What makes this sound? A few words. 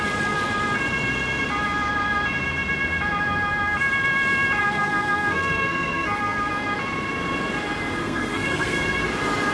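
siren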